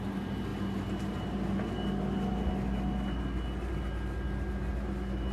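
Steady low hum of room or machine noise, with a faint high-pitched whine above it.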